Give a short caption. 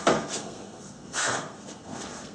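Nunchaku swung and caught in a solo practice sequence: irregular quick swishes of the sticks through the air and sharp slaps as they are caught against the hand and body.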